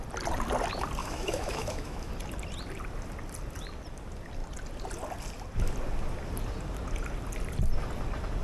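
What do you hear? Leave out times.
Inflatable kayak being paddled: the paddle dips, and water splashes and drips around the boat over a steady low rumble.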